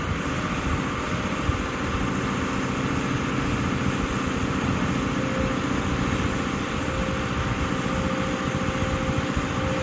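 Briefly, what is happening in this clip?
Caterpillar 330F L tracked excavator's diesel engine running steadily while the boom and bucket are worked. A steady whine rides on top and shifts pitch a few times.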